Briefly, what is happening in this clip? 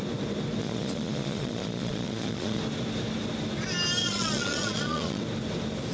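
Steady cabin noise of an Embraer E190 airliner taxiing, its GE CF34 turbofans at low power with a steady hum and a faint high whine.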